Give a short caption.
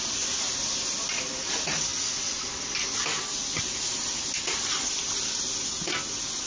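A long metal ladle stirring food in a large iron kadai over a wood fire. The food sizzles and hisses steadily, and the ladle strikes the pan in about ten sharp clanks at uneven intervals.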